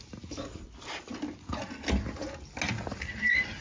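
Lug wrench working the wheel bolts of a Mercedes W124's front wheel: faint scattered metal clicks and knocks, a sharper click just under three seconds in, and a brief squeak soon after.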